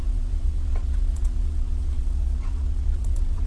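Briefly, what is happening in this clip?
Typing on a computer keyboard: a few scattered clicks.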